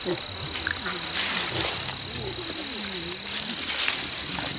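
A steady high insect drone under low, wavering rumbles from mountain gorillas resting and feeding in the forest.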